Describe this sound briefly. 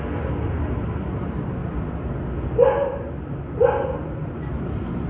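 A dog barking.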